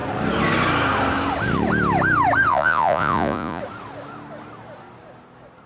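Police car siren in a fast yelping wail, about three sweeps a second, over the sound of a car going by; the siren fades away over the last couple of seconds.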